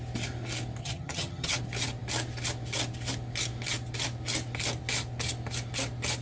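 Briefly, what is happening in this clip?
Plastic spoon scraping and stirring a dry spice rub on a paper plate, mashing out clumps in rapid, repeated strokes. A steady low hum runs underneath.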